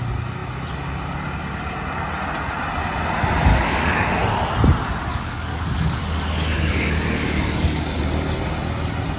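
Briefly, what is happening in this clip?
Road traffic passing close by: vehicle engines humming and swelling as they go past.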